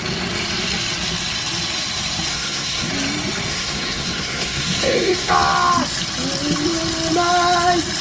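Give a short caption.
Kitchen tap running a steady stream into a stainless steel sink, splashing over a melting block of ice in a glass jar and down the drain. The water is being used to defrost the ice.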